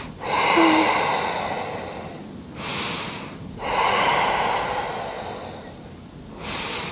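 A woman breathing slowly and deeply, each breath clearly audible, with shorter and longer breaths alternating: about five breath sounds in all.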